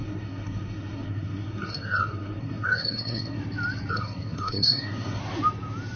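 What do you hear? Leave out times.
A person whistling a wandering tune in short, gliding phrases, with toys being handled and rustled now and then.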